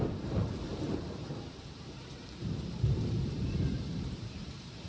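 Thunder rumbling over heavy, steady rain. A rolling rumble is loudest at the start and eases off, then a second swell of rumble comes about three seconds in.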